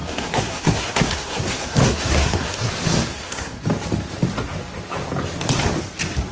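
Irregular rustling and knocking as wrapped play yard parts are handled and lifted out of a large cardboard box, with a louder knock about one and a half seconds in.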